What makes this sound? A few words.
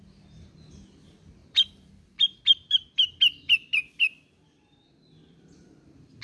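bulbul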